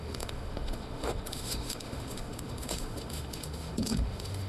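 Utility knife cutting a strip of butyl tape on its paper backing against a wooden board: small scratches and clicks as the blade drags through, then a louder knock and crinkle about four seconds in.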